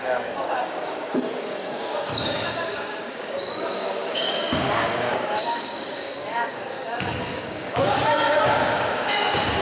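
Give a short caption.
A basketball being dribbled and bounced on a wooden court, the impacts echoing around a large gym, with players' and coaches' voices calling out over the play.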